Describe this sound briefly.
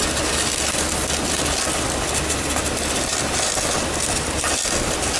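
Aluminium foil crinkling faintly in a series of short rustles as foil-wrapped pieces are handled and set down.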